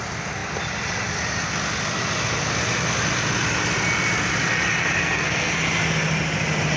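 An engine running steadily, slowly growing louder, with a low hum strengthening over the last few seconds.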